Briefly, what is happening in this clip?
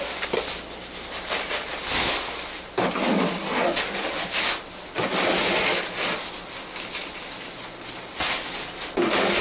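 Irregular rustling and scuffing from a person moving about close by and handling a plastic bag, in short uneven bursts.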